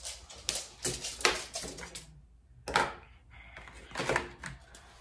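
Scattered light clicks and taps as felt-tip markers are handled and tapped on a sheet of crinkled aluminium foil.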